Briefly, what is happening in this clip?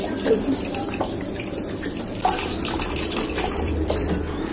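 Water poured in a steady stream from a plastic bottle onto raw rice in a clay bowl, splashing as the bowl fills to soak the rice.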